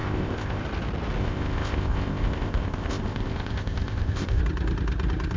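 Heavy wind buffeting on a helmet-mounted microphone while riding a Yamaha R1, its crossplane inline-four engine running underneath the wind rumble.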